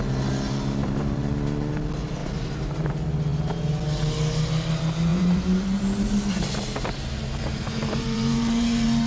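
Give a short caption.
Ford Falcon XR6 Turbo's turbocharged 4.0-litre inline-six, built to about 400 kW at the wheels, accelerating hard on boost through the gears, heard from inside the cabin. The engine note rises in pitch on each pull and drops back at the gear changes, with a rising turbo whistle and sharp hisses between pulls.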